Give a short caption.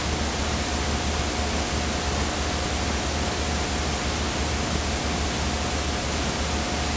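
Steady hiss of videotape playback noise from a blank stretch of tape, with a low hum underneath and a faint steady whine.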